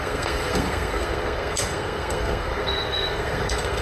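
A metal spoon stirring chunks of pork in a stainless steel pot, knocking sharply against the pot three times, over a steady low hum. A short high double beep sounds near three seconds in.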